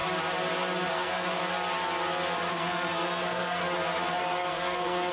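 DJI Phantom 3 quadcopter hovering, its four propellers making a steady multi-pitched whine that wavers slightly as the motors hold it in place.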